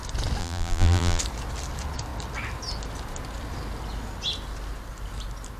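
Scattered short, high chirps of small garden birds, with a single low thump about a second in.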